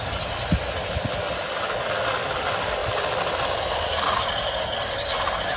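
Electric drive motor and gearbox of a 1/12-scale RC crawler tractor (a diecast Dongfanghong 54 converted to electric) running steadily as it drives across grass, with two low thumps about a second in.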